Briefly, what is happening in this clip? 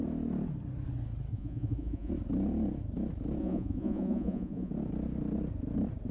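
Yamaha YZ250F dirt bike's four-stroke single-cylinder engine running under way.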